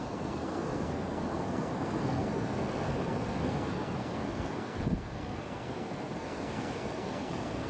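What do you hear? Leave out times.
Ocean surf breaking and washing up onto a sandy beach, a steady rush of waves. A few brief low buffets of wind hit the microphone along the way.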